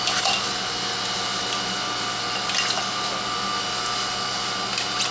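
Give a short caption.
Steady hum of running laboratory equipment, with scattered clicks and knocks of plastic tubes and lab ware being handled.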